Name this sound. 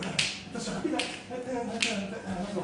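finger snapping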